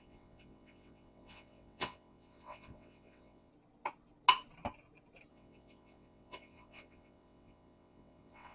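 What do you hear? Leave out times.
A wooden spoon and a metal spoon folding a mayonnaise-dressed macaroni salad in a glass mixing bowl.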